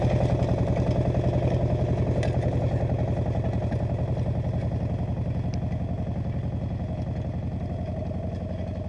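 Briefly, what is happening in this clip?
Agria 8900 articulated tractor's Lombardini diesel engine running steadily under load while pulling a disc harrow.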